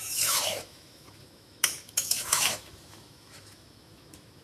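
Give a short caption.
A metal spatula scraping and clinking against a kadai while mixing cooked mango pulp.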